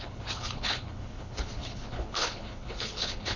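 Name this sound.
handling objects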